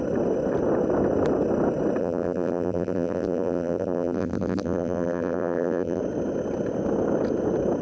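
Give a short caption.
Steady rushing of wind and bicycle tyres rolling on an asphalt path, picked up by a camera mounted on the moving bicycle, with a few faint ticks.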